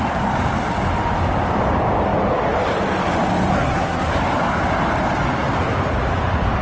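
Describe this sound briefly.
Boeing 777-200ER's twin turbofan jet engines spooling up to takeoff power.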